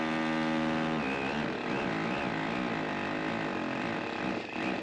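Makita hammer drill drilling into the wall through a hole already cut in porcelain tile. The motor whine is steady at first, then wavers in pitch from about a second in as the bit bites, and stops just before the end.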